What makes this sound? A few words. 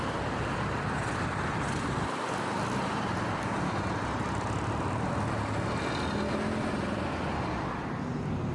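car exhaust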